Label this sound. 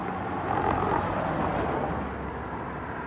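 traffic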